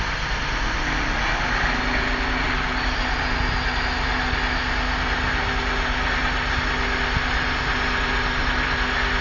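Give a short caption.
Crane engine running steadily while the crane hoists on its hook.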